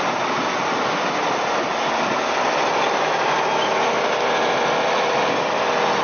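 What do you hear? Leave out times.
2012 Mack CXU613 tractor's diesel engine running steadily.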